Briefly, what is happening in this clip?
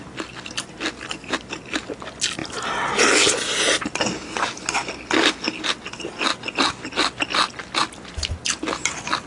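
Close-miked eating of beef bulgogi and rice in broth: rapid wet chewing and crunching mouth sounds, with a few longer noisy slurps of broth.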